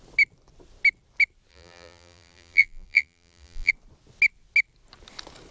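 Eight short, high whistled peeps at one pitch, mostly in quick pairs, with a run of three near the end.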